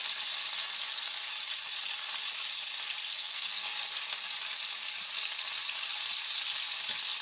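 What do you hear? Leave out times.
Pieces of marinated, pre-boiled chicken sizzling steadily in hot oil in a frying pan, lightly frying to brown for adobo.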